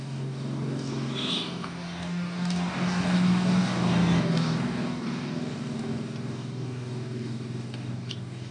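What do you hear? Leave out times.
Motor vehicle engine running close by.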